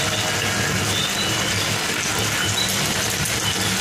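Chicken curry sizzling faintly in a kadai on the stove, a steady low crackle.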